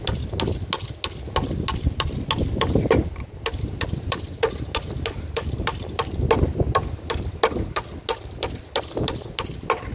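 Small steel hammer striking hazelnuts seated in holes of a wooden board, cracking their shells one after another: quick, even knocks, about three a second, with a low rumble in places.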